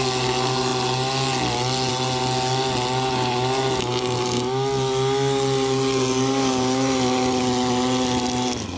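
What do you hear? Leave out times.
Echo string trimmer's two-stroke engine running at high revs while cutting grass short.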